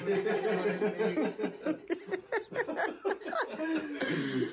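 People laughing loudly in quick, repeated bursts of voice, ending with a breathy exhale near the end.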